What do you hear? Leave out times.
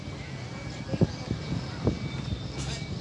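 Outdoor ambience with a low steady hum and distant voices. A handful of sharp knocks cut through it.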